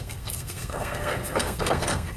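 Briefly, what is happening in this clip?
A person breathing heavily in slow, noisy breaths close to the microphone, with light clicks and knocks as a hand grips metal transmission cooler lines.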